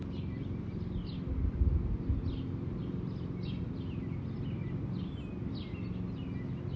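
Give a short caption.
Small birds chirping over and over, short falling chirps, above a steady low hum.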